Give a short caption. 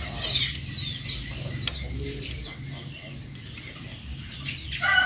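Chickens.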